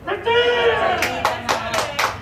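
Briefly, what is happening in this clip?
A baseball pitch popping into the catcher's mitt.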